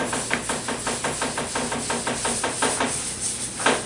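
Cloth rubbing carnauba paste wax into a lacquered wooden table top in quick, even back-and-forth strokes. The strokes pause briefly about three seconds in, then a short knock is heard.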